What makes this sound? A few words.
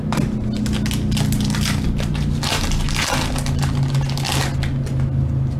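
card pack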